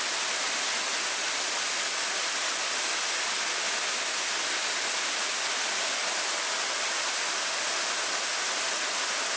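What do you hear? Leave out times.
Waterfall, heard close up from behind the falling curtain of water as it splashes onto rock: a steady, even rush, mostly hiss.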